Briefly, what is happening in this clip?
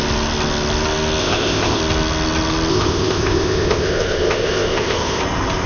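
Yamaha Jog-engined mini bike running under way.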